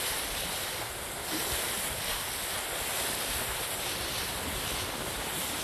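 Steady wind rumbling on the microphone over the wash of water along the hull of a sailboat moving under sail through choppy water.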